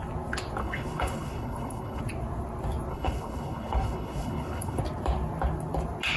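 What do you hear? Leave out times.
A metal spoon stirring thick poppy seed paste and oil in a glass bowl, with scattered light clicks of the spoon against the glass.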